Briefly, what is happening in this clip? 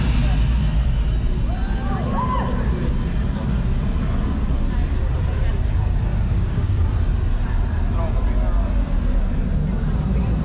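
A steady, loud rumble with a thin whine above it that rises slowly and evenly in pitch all the way through, like a jet engine spooling up.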